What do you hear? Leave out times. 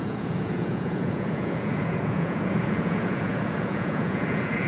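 Running noise heard inside the passenger cabin of a 100 series Shinkansen train at speed: a steady rumble of wheels on rail and train body.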